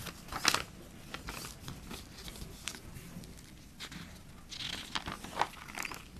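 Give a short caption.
Paper pages rustling as a hand turns through a handwritten project file.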